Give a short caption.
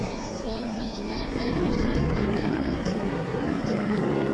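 Meadow ambience: a steady high insect drone with many short high chirps.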